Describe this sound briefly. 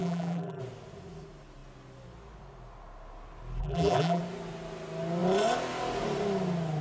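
Infiniti G37 coupe's 3.7-litre V6 revved while standing, heard from the exhaust: four quick throttle blips, each climbing in pitch and falling back.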